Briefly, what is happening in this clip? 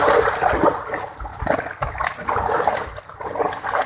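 Many fish thrashing in the shallow water of a drawn-in seine net: continuous splashing with frequent sharp slaps of fish on the water.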